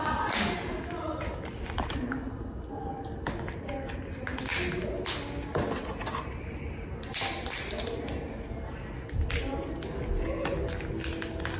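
King crab leg shell cracking and snapping as it is broken apart by hand: sharp cracks, the loudest about half a second in, then three close together around five seconds and two more a little later.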